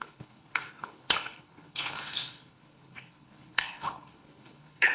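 Small plastic slime tub being handled and squeezed: a handful of sharp clicks and taps of the plastic, with a longer scraping, squelching rasp about two seconds in as the slime is worked out of the tub.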